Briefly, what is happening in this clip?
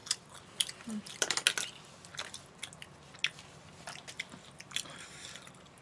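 Close-up eating sounds: chewing and biting into chewy rice cakes, with irregular sharp clicks of plastic forks against the dishes.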